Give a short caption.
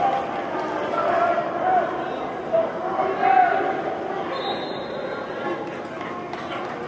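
Indistinct shouting and talking of many men, with thuds of movement, echoing in a large indoor football practice hall, as coaches and players call out during drills. Several brief high-pitched tones sound through it.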